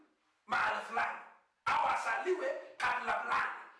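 A man preaching in a loud, shouting voice: three short phrases with brief pauses between them.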